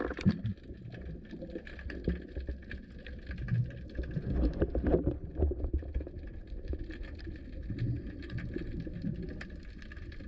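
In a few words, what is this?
water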